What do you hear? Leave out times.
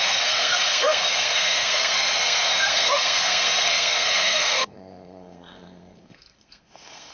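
A loud, steady rushing noise that starts and stops abruptly.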